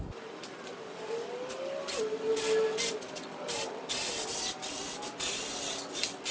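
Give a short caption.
Compressed-air tool on an engine being stripped, run in many short, irregular bursts of hiss.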